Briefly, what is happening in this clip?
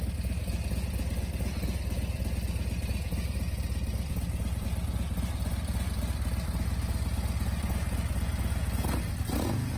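Harley-Davidson CVO Ultra Limited's Milwaukee-Eight 114 V-twin idling steadily through its twin exhausts, with a deep, even rumble.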